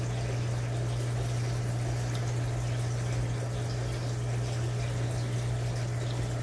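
Aquarium filter returning water into the tank: a steady trickle and splash over a constant low hum.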